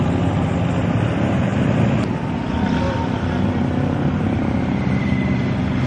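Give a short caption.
Off-road 4x4 vehicle engines running while driving in a convoy.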